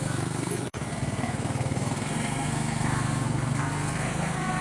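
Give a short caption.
Small motorcycle engine running steadily while pulling a passenger sidecar carriage, heard from aboard.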